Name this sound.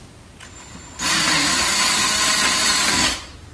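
drill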